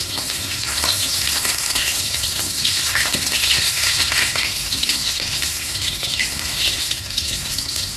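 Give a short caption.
Labang fish fat sizzling steadily as it renders into its own oil in an aluminium wok, with a few sharp taps of a wooden spatula against the pan.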